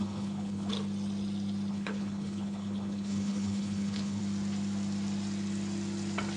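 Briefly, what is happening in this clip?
Soaked dried fruit frying in spiced oil in an aluminium pot, being stirred with a spatula.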